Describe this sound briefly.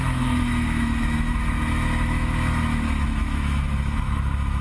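Yamaha TDM 900's parallel-twin engine running under way, its revs rising and falling through a series of bends, over a heavy low rumble of wind on the microphone.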